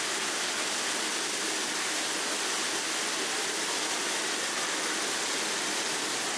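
Steady, even rush of falling water, with no distinct strokes or tones; it begins and ends abruptly.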